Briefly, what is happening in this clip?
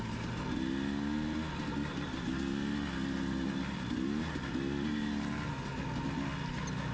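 Dirt bike engine running at trail speed, its revs rising and falling again and again with the throttle.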